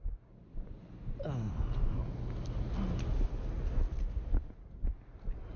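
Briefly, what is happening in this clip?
Wind buffeting the microphone over the steady rush of fast river water below a dam.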